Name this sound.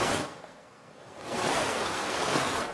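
water waves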